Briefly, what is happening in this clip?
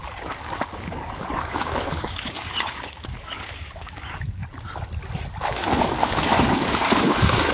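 Dogs wading and swimming in shallow lake water.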